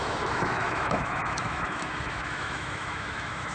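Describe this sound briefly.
Small clicks and taps of screws and a hand screwdriver on a plastic cab light lens, over steady background noise.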